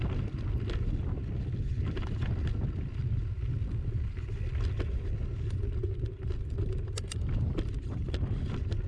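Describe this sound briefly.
Mountain bike rolling fast down a dry, stony dirt singletrack, heard through a handlebar-mounted camera: a loud, steady low rumble of wind and tyre on the trail, with frequent clicks and knocks from stones and the rattling bike.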